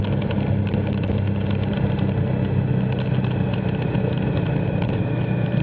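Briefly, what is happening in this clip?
Motorcycle engine running steadily at cruising speed, mixed with wind and wet-road tyre noise.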